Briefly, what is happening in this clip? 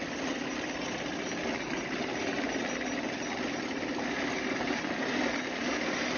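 Horse-drawn sickle-bar mowing machine cutting grass: a loud, steady mechanical clatter from the reciprocating cutter knife and its gearing as the team pulls it along.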